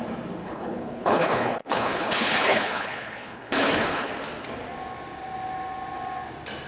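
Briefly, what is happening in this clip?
A long 24-gauge steel sheet wobbling and rattling as it is lifted and turned by hand.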